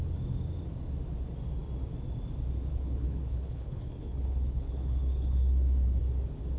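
Evening garden ambience. A steady low rumble, loudest in the second half, lies under faint short insect trills that repeat about once a second. A few brief high chirps come through now and then.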